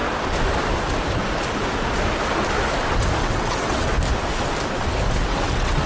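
Wind buffeting the microphone in uneven low rumbles over the steady wash of the sea.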